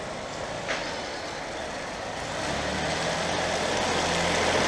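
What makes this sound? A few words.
tractor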